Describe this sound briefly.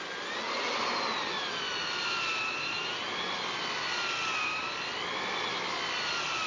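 Cordless drill spinning a Flex-Hone ball hone inside a Honda D15B cylinder bore, honing the walls to a crosshatch.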